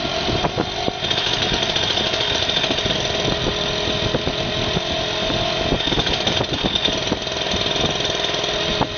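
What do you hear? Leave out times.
A motor vehicle's engine running steadily at cruising speed, with wind rumbling on the microphone.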